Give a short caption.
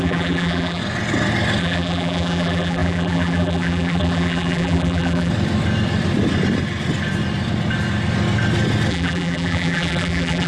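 Diesel freight locomotive engine running as the train approaches at low speed, growing steadily louder, with a few sharp clanks of wheels over the rails.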